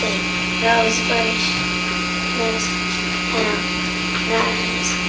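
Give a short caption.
Steady electrical hum with a constant thin high whine, the background of an old analog video recording.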